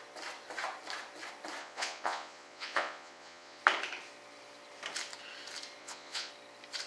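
Short, uneven rubbing strokes of fiberglass cloth being worked by hand into a wing mold during a wet layup, with one sharper knock about three and a half seconds in.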